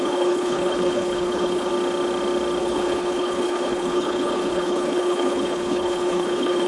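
Steady faint hum made of several fixed tones over a soft hiss, unchanging throughout.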